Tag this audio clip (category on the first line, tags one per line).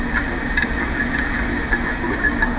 Soundscapes > Nature
field-recording
weather-data
nature
artistic-intervention
phenological-recording
modified-soundscape
raspberry-pi
Dendrophone
alice-holt-forest
sound-installation
natural-soundscape
data-to-sound
soundscape